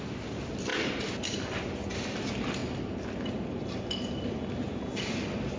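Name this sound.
pipe wrench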